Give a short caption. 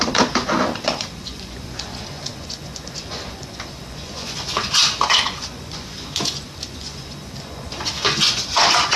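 Light clicks, taps and scratches from writing and from things being handled on a desk, in four short clusters.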